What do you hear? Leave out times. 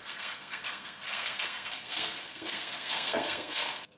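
A sequence of kitchen sounds: minced meat sizzling in an oiled wok.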